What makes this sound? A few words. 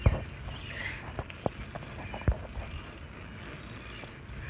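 human voice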